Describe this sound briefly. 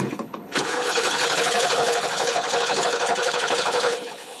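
A 1971 Ford Thunderbird V8 is cranked on the starter and does not catch.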